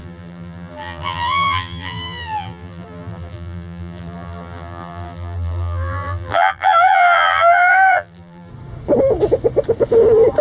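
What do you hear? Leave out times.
Roosters crowing repeatedly in a chicken coop.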